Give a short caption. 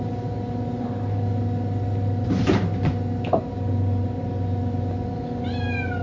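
Bengal cat meowing.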